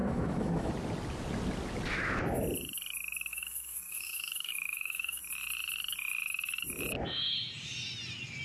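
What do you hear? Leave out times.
Frogs calling with insects.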